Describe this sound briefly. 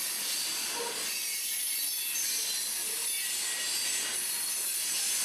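Railroad cars rolling past with their wheels squealing against the rails, a steady high-pitched screech with several shrill tones at once and an occasional knock of wheels over the track.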